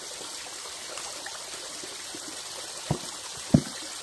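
Creek water running steadily over rocks, with two short dull knocks a little after three seconds in.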